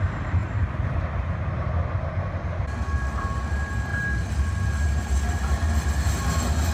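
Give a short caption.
Light rail trains running at street level, with a steady low rumble.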